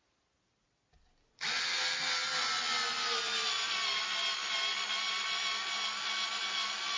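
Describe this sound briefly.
SKIL 4V cordless drill driving 3-inch construction screws into wood.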